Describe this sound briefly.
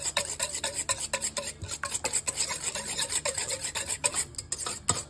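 Wire whisk beating a runny egg, yeast and sugar mixture in a stainless steel bowl.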